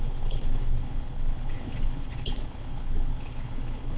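Two pairs of quick, faint mouse-button clicks, about two seconds apart, over low room hum.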